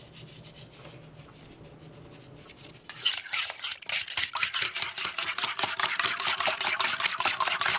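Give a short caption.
Wire whisk beating an egg-and-flour batter in an enamel bowl.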